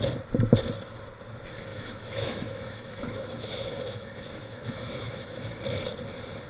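Mountain bike riding noise picked up by a bike-borne action camera: a steady rolling rush with a few sharp knocks about half a second in, the loudest of them right at one second.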